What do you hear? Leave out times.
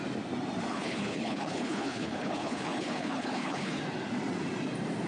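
Double-stack intermodal freight cars rolling past: steady noise of steel wheels running on the rails.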